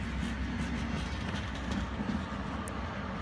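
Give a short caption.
Passenger coaches of a train rolling past at close range, a steady rumble of wheels on rails with scattered clicks over the rail joints.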